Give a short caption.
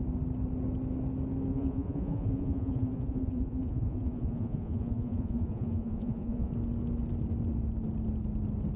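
Suzuki GSX-R 600 K9's inline-four engine pulling at a steady cruise on a wet road.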